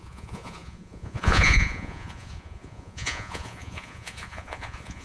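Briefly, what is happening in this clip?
Front door being unlocked and opened by hand: a series of clicks and knocks from the deadbolt, latch and knob.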